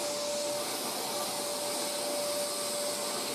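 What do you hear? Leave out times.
Maytag Satellite hover vacuum cleaner with a 2000-watt motor running steadily: a constant high motor whine over a rush of air as it floats on its air cushion.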